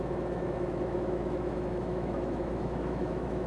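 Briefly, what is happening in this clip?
Inside a lorry cab.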